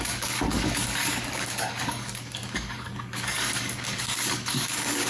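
Two soft thumps about a second apart near the start, then faint rustling and light clicks of small packaged items being sorted by hand.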